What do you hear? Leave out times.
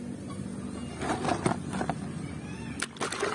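Plastic toy vehicles clicking and knocking together as they are picked from a pile.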